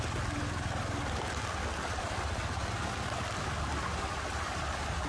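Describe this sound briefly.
Water rushing and swirling steadily in a whirlpool.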